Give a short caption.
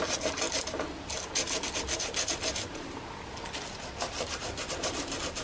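Coarse P100 sandpaper rubbed against the cut end of a fishing rod blank to smooth it.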